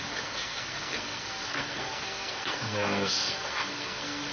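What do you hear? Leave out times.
Edge of a plastic card scraped in short quick strokes across wet watercolour paint on paper, lifting out the shapes of small stones.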